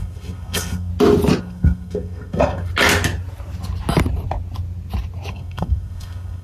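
Phone being handled and propped up: a series of rustles, bumps and clicks, the loudest bump about two and a half seconds in, over a low steady hum.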